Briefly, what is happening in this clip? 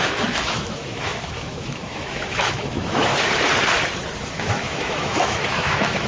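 Water rushing and splashing along a sailing yacht's hull in repeated surges, with wind buffeting the microphone.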